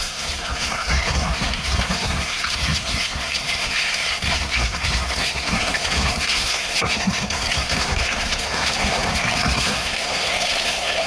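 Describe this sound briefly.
Steady hiss of riding along a wet, muddy trail, from tyres and air rushing past.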